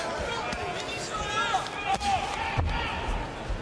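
Boxing gloves landing punches in a few dull thuds, the clearest about two and three seconds in, over arena crowd noise with shouting voices.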